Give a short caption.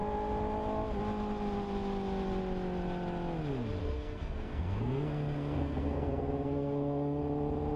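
Kawasaki Ninja ZX-10R inline-four engine under way, its note climbing and falling with throttle and gear changes, over steady wind noise on the microphone.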